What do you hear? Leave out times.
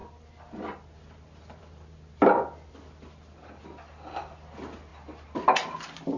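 Wooden rollers knocking and clunking against wooden planks as a heavy stone block is rolled along on them.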